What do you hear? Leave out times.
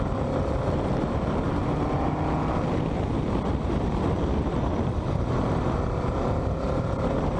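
Westfield kit car's engine under hard driving, its note faint beneath heavy wind rush on a bonnet-mounted camera. The engine pitch climbs in several stretches as the car pulls through the gears.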